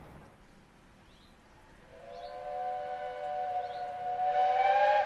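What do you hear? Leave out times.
Steam whistle of a lake steamer sounding one long chord of several tones.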